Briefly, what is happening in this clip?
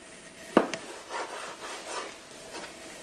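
Chef's knife chopping mint and tomatoes on a plastic cutting board.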